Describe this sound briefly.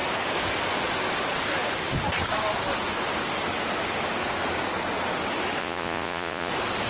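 Gumawang waterfall, about 25 m high, plunging into its pool: a steady rush of water.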